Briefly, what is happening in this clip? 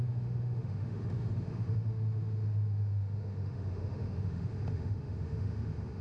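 Cessna 210's flat-six engine and propeller drone heard from inside the cockpit.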